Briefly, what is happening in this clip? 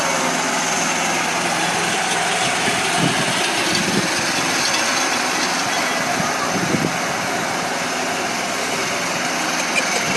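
Ride-on lawnmower's small engine running steadily as it drives along towing a garden cart, getting gradually quieter as it moves away.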